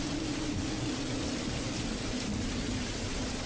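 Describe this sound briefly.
Steady rain hissing.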